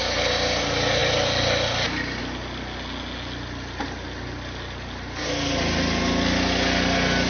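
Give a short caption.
Engine-driven portable circular-blade sawmill cutting through logs: the engine runs steadily under load beneath the rasping whine of the blade in the wood. The sound changes abruptly several times.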